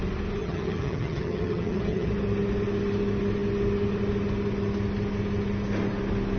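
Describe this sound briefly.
Nissan Diesel truck's diesel engine running with its PTO-driven hydraulic pump engaged, a steady droning hum that holds one pitch throughout.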